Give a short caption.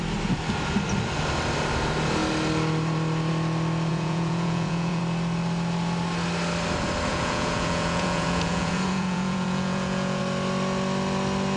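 Cabin sound of a 1972 BMW 2002 tii's inline-four, rebuilt with twin Weber 45 DCOE carburettors, a 304 race cam and high-compression pistons, pulling hard at racing speed.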